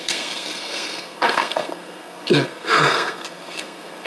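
A person's breathy sniffs: one short one about one and a half seconds in and a longer double one a second later, after a couple of light clicks at the start.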